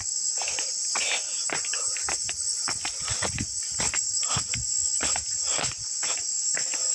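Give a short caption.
Steady high-pitched chorus of insects. Beneath it are irregular footfalls and the rustle of someone walking through grass and leaves.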